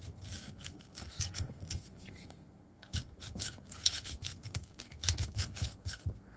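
Oiled bore brush on the Glock cleaning rod scrubbed back and forth inside a Glock 48 pistol barrel: quick scratchy rubbing strokes, in two spells with a short pause about halfway.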